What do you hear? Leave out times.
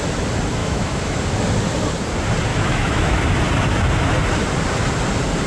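Godachinamalaki Falls in full flood.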